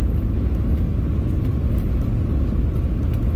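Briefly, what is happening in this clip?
Boeing 737 MAX 9 heard from the cabin on its takeoff roll.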